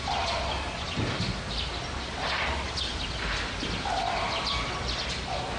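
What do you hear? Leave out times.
Outdoor bird chorus: many small birds chirping.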